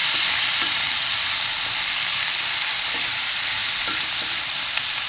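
Chopped vegetables stir-frying in a stainless steel pan: a steady sizzle, with a wooden spatula stirring and scraping through them.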